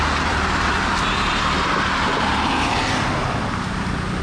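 Steady road-vehicle noise: a low rumble under a continuous hiss of passing traffic.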